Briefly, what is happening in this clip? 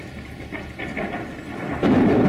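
Thunder in a rainstorm.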